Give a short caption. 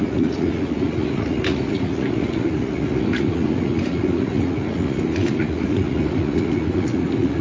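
Eating by hand: boiled rice squished and mixed in a steel bowl, with a few faint, light clicks, over a steady low hum.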